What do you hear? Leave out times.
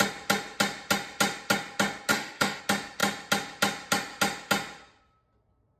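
Hammer peening replacement rivets on a copper pan's handle, the pan held on a steel bar.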